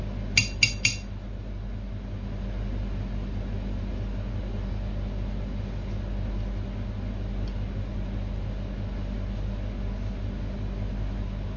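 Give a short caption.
Steady low machine hum, with small metal parts of a barber chair's hydraulic pump clinking as they are handled.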